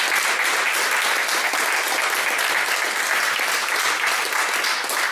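Audience applauding: a dense, steady clatter of many hands clapping that eases off a little toward the end.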